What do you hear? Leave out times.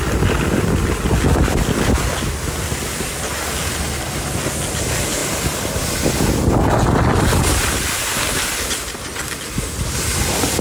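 Skis sliding and carving on groomed snow, a steady hiss and scrape, with wind rushing over the microphone during the downhill run.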